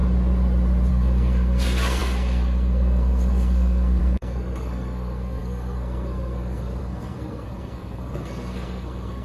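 Generator engine running with a steady low drone. A brief rushing noise comes about one and a half seconds in, and the drone drops in level about halfway through.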